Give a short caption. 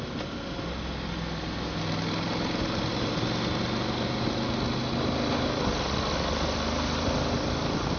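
Motorcycle engine running under way, its pitch rising and falling as the rider accelerates and changes gear, with steady wind rush on the microphone.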